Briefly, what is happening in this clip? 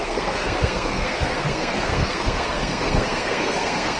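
A small waterfall splashing steadily onto rocks, flowing fairly strongly, with an uneven low rumble underneath.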